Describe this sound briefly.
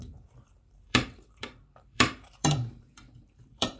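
Metal forks clinking and scraping against plates of rice as two people eat: irregular sharp clinks, some in quick clusters, with a few louder ones.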